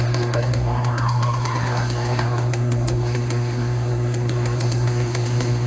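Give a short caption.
A steady low electrical hum.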